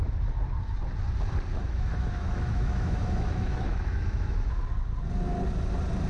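Onboard sound of a Sodikart RX7 rental kart's 270 cc single-cylinder four-stroke engine running under racing load, a loud, continuous rumble with the engine note shifting slightly as the revs change.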